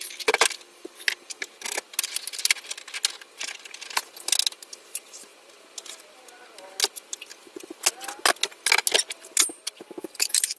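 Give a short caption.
Clatter and rustling of small items being handled and set down on a tabletop.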